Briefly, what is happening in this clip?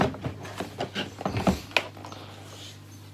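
A hard plastic carry case being opened by hand.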